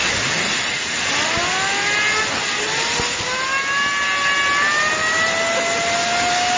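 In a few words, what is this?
fidget spinner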